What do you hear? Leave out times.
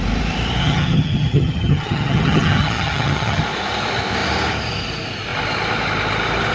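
Mercedes-Benz MBE 4000 12.8L inline-six turbo diesel in a 2007 Freightliner Columbia semi truck, revved several times.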